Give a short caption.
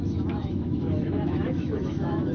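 Steady low hum of an aerial tramway cabin in motion, with passengers' voices talking indistinctly over it.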